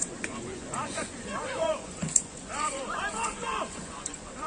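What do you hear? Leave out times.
Shouting voices of players and coaches across an open football pitch, the words too far off to make out, with a couple of sharp knocks.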